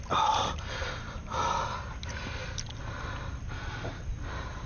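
A person's heavy breathing close to the microphone: a loud breath just after the start and another about one and a half seconds in, then quieter.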